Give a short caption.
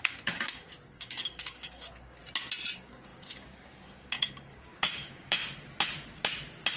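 Hand hammer forging a red-hot steel double axe head on an anvil.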